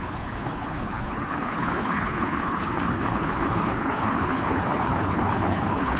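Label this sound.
car trunk lid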